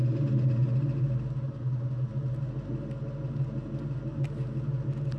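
1999 Ford Mustang GT's 4.6-litre V8 idling steadily through its exhaust, heard close behind the tailpipes.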